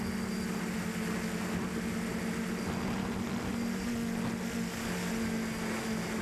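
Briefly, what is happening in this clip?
DJI Flamewheel 450 quadcopter's brushless motors and propellers running in flight, heard close up from a camera on the airframe: a steady hum at a couple of fixed pitches over a rush of wind and propeller wash.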